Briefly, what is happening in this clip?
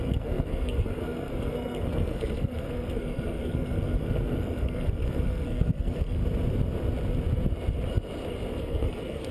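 EZ-GO RXV golf cart driving.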